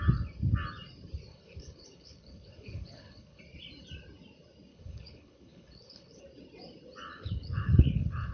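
Crows cawing, two caws about half a second in and three more near the end, while small birds chirp faintly throughout. Low rumbling noise on the microphone at the start and near the end.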